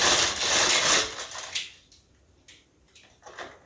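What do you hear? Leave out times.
Bead chain of a zebra roller blind pulled through its clutch as the blind is lowered.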